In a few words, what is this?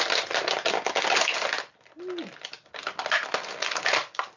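plastic packaging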